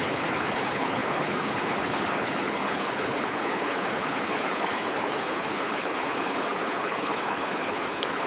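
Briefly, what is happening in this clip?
Boeing 767-300ER's twin jet engines at takeoff thrust during the takeoff roll and climb-out.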